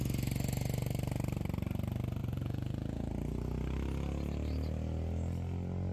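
A motor vehicle engine running close by, steady, with small shifts in pitch around the middle.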